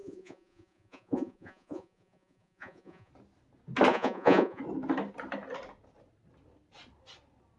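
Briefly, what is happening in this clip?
Hart plastic folding workbench being collapsed: scattered plastic clicks and knocks as its frame and metal legs fold.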